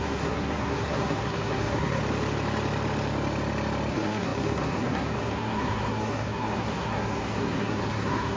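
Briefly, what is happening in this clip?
Massey Ferguson 148 tractor's three-cylinder diesel engine running steadily at low speed while the tractor drives along a dirt track, heard from the driver's seat.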